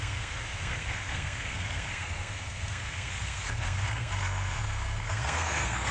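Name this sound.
truck engine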